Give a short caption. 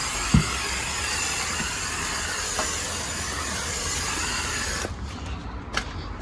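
Garden-hose spray nozzle jetting water onto a foamy condenser coil, a steady hissing spray rinsing off coil cleaner.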